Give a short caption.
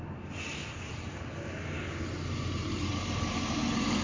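City street traffic.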